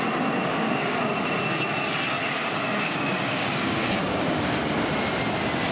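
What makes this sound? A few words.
airplane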